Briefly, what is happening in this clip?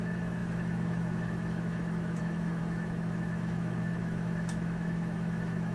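Steady low hum of a small electric motor driving a slowly turning display turntable, with a few faint clicks.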